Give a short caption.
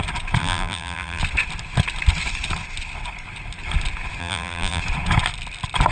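Santa Cruz Blur LT2 full-suspension mountain bike riding fast down a bumpy dirt trail: a steady rush of tyres and wind.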